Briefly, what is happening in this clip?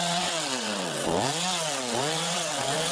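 ZimAni 450 two-stroke petrol chainsaw bucking a felled dry spruce trunk. It runs at full throttle in the cut for long stretches, broken several times by runs of quick revs that rise and fall in pitch.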